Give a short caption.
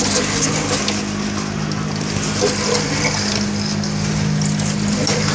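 Small air pump humming steadily while water bubbles and fizzes in a clear plastic tub.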